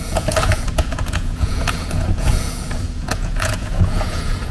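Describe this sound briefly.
Top mesh being picked at and peeled loose by hand from a scrap of Blanke Permat uncoupling membrane: irregular small clicks and crackles.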